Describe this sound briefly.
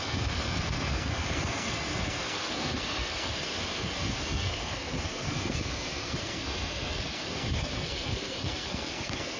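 Steady rush of an alpine waterfall's falling water.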